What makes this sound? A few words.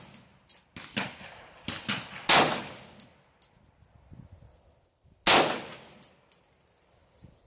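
rifle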